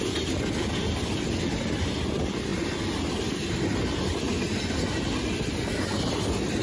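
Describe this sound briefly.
Covered hopper cars of a freight grain train rolling past at trackside: a steady loud rumble of steel wheels on rail, with scattered faint clicks from the wheels.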